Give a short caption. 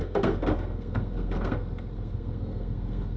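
Steady low hum of the trawler's engine heard inside the boat's cabin.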